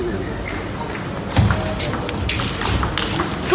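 Table tennis rally: the plastic ball clicks sharply off rackets and the table several times over the murmur of a hall crowd, ending in a short loud shout near the end as the point finishes.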